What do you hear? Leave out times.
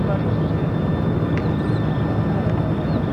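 Turbofan engines of a taxiing twin-engine business jet, a steady jet noise with a strong high hiss.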